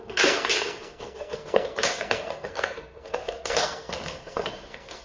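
Scissors cutting through a thin clear plastic bottle: a run of irregular sharp snips, one or two a second, with the plastic crackling between them.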